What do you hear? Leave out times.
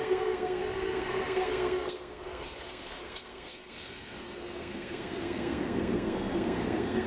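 An Odakyu 3000-series and 5000-series coupled electric train passes over a level crossing.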